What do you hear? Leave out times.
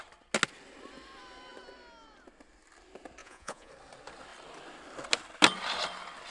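Skateboard wheels rolling over smooth concrete, with several sharp clacks of the board striking the ground.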